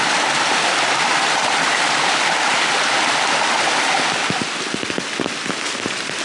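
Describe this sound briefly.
Ducks quacking in short repeated calls.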